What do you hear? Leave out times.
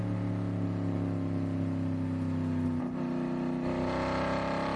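Aston Martin GT4's V8 engine heard from inside the cockpit on track, its pitch rising and falling with the throttle and breaking sharply at each gear change.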